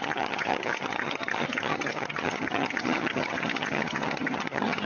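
Audience applauding: many hands clapping in a dense, steady patter that holds at one level throughout.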